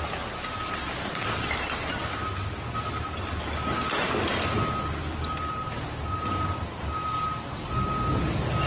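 Garbage truck's engine running while its load of trash slides out of the open tailgate into the pit, with a backup alarm beeping steadily, about three beeps every two seconds. There is a sharp knock about halfway through, and the engine grows louder near the end.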